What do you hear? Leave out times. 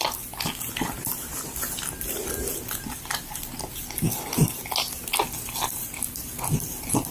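A Border Terrier lapping yogurt from a small bowl: a long run of quick, irregular wet licking and smacking clicks.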